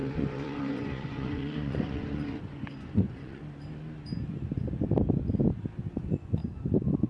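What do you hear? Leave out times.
Open-wheel race car engine on a lap.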